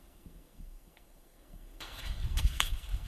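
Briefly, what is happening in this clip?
A hatchet limbing a small felled spruce.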